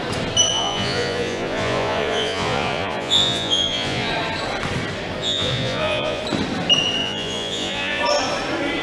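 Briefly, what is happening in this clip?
Basketball dribbled on a hardwood gym floor during live play, with players and spectators calling out in the echoing gym. Short, high squeaks are scattered throughout.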